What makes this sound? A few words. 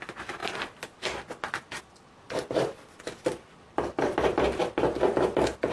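masking tape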